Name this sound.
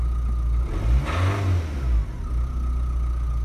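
diesel engine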